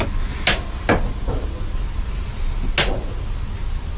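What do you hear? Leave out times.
A few scattered sharp clicks and light knocks inside a sailboat's wooden cabin, over a steady low rumble.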